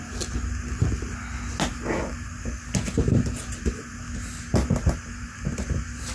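Irregular knocks and bumps as a pair of Carhartt composite-toe leather work boots is handled and turned over, their rubber soles tapping on a tile floor, with soft rustling handling noise between.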